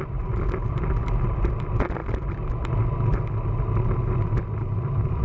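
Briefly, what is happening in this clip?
Steady low rumble of wind and road noise from a moving bicycle, with scattered sharp clicks and a faint steady tone.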